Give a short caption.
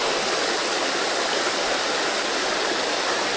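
Steady rush of running stream water.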